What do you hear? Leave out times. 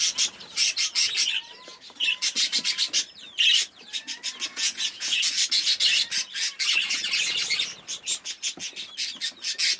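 Pekin bantam chicks scratching and pecking in a tray of chick crumb: repeated bursts of rapid scratching and rattling of the feed.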